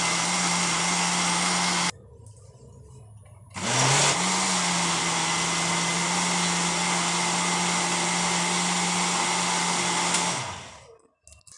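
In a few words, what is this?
blender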